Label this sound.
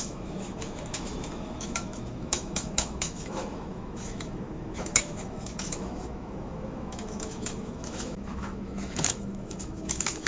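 packaging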